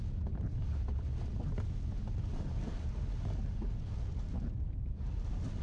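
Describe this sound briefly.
Steady heavy low rumble of storm wind and road noise from a vehicle driving through a severe thunderstorm, with scattered light ticks of rain.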